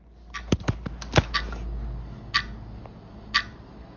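Rubber door seal being pressed and worked onto the edge of a skid-steer cab's door frame: a quick run of clicks and taps, then short chirps repeating about once a second.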